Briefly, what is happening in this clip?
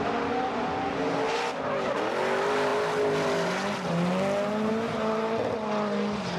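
Drift cars sliding in tandem, engines revving up and down at high rpm over continuous tyre squeal from spinning rear wheels.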